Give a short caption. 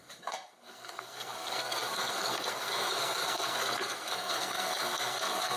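Singer Talent sewing machine stitching fabric.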